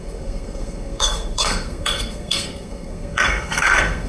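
A metal spoon clinking against a small bowl and a stainless-steel mixer jar as chopped ginger and chillies are spooned onto soaked chana dal: about six light, separate clinks, a few with a short ring.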